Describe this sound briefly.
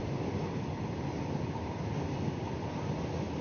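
Oil tank wagons of a long freight train rolling past on the rails.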